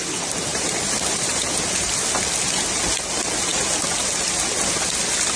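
Heavy rain pouring down in a steady, dense hiss with many sharp drop taps, mixed with muddy runoff water washing across the road.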